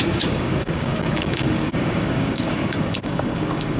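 A steady low hum inside a semi truck's sleeper cab, with scattered light clicks and rustles from a seatbelt and fabric being handled.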